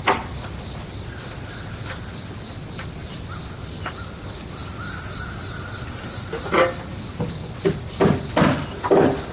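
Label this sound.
hammer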